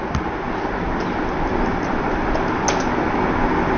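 A few scattered computer keyboard keystrokes clicking as text is typed, over a steady background hiss.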